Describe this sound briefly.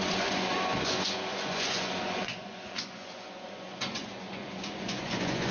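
1976 KONE hydraulic elevator's machinery.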